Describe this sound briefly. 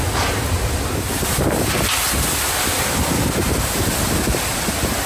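Hurricane wind blowing hard on the microphone in gusts.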